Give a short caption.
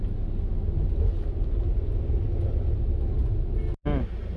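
Cabin noise inside a moving Force Traveller van: a steady low diesel engine and road rumble.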